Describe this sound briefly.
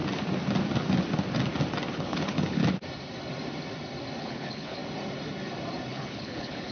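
Gauge 1 model trains running on the layout track: a steady rumble and clatter of wheels on rail.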